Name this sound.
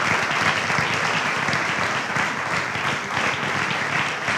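audience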